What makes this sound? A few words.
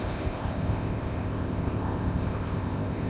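traffic noise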